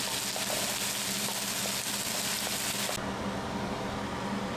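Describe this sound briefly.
Diced red onions sizzling and frying in a hot nonstick wok, stirred with a wooden spatula.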